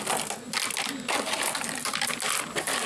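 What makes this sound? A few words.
gravel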